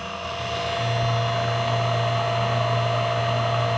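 Mini mill converted to CNC, its spindle running a quarter-inch carbide two-flute end mill through a wooden block while the stepper-driven table feeds. It is a steady machine sound, and a low hum joins about a second in.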